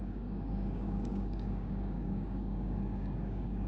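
Steady low background rumble and hiss with no distinct event.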